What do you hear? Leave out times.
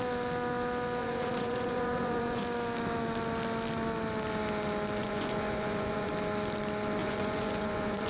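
PopWing flying wing's electric motor and propeller whining steadily in flight, picked up by the camera on the airframe with wind noise.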